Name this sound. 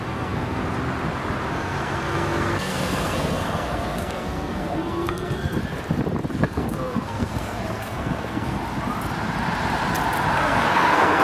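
siren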